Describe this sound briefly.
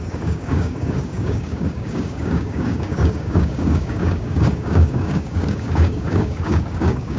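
Jaw crusher breaking rock: a dense run of cracking and knocking impacts over the heavy running of the machine.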